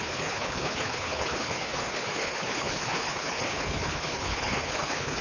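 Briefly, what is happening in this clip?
Floodwater pouring into an underground train station, a steady rush of water.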